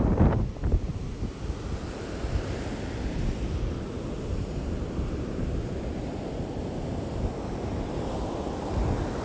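Heavy hurricane-driven surf washing up the beach in a steady rush, with strong wind blowing on the microphone in gusts, loudest about half a second in and again near the end.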